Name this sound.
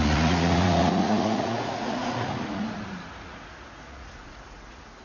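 vehicle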